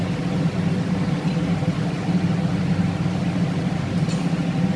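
A steady low hum, with a faint even hiss above it.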